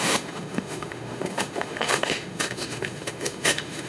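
Hot Wheels blister pack being torn open by hand: the plastic bubble and cardboard backing crinkle and crackle in a run of irregular sharp snaps.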